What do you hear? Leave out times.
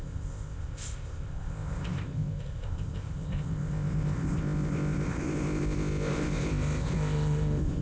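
2006 Isuzu LT133P bus's diesel engine idling steadily.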